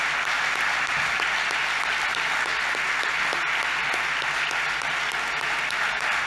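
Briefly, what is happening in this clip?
Audience applauding in a hall.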